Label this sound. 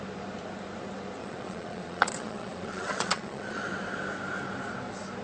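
handling noise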